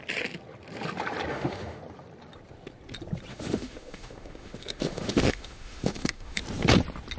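Footsteps crunching in snow, building in the second half to about two crunchy steps a second. Before that there is a softer, irregular rustling.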